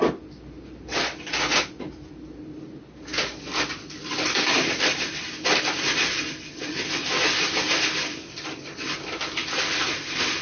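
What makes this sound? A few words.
paper bag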